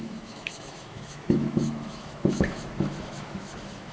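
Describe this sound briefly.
Marker pen writing on a whiteboard: a few short strokes, with brief squeaks and soft knocks of the pen against the board.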